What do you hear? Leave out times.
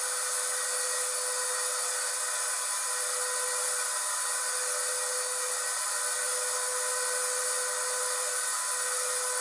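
Vacuum cleaner running steadily: a continuous rush of air with a high, even motor whine, unchanging throughout.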